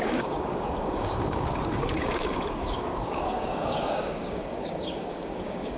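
A person wading through a shallow, stony river: water splashing and gurgling around the legs over the steady rush of the current.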